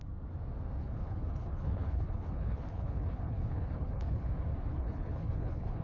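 Steady low rumble of a moving vehicle heard from inside, with a few faint clicks.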